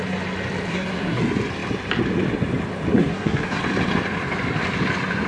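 Kubota combine harvester's diesel engine running at a steady working speed as it cuts rice, a constant low hum. Wind buffets the microphone through the middle.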